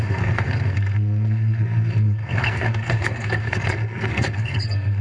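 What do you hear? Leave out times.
Off-road race vehicle's engine running hard, heard from inside the roll-caged cab as a loud steady drone whose pitch steps up and down several times as the speed changes. Sharp knocks and rattles from the chassis and cage come through over the rough ground.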